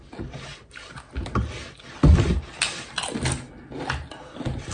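A person biting and chewing a tortilla chip dipped in guacamole: irregular crisp crunches and mouth clicks, loudest about two seconds in.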